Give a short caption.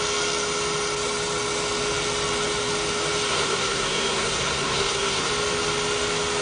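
Laser engraving machine running while it engraves a 3D relief into a metal plate: a steady, even hiss over a constant hum-like tone.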